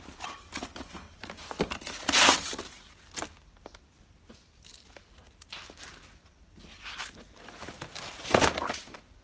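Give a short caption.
Papers and plastic being handled and rummaged through, rustling and crinkling in irregular bursts.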